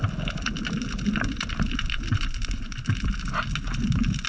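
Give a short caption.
Muffled underwater sound picked up by a camera in its housing while swimming: a low, surging rush of water with many scattered sharp clicks and crackles.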